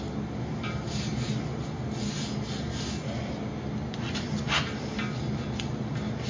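A marking stick scraping along thick steel plate in repeated strokes as cutting lines are traced out, over a steady low hum.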